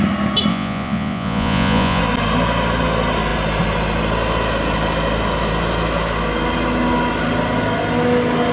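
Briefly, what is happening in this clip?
Diesel engine and hydraulics of a large Cat 320D2 hydraulic excavator running steadily under load as it digs and loads dirt into a dump truck.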